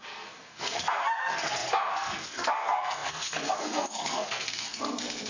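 A Cockapoo barking and yipping without a break, starting about half a second in and dying down near the end.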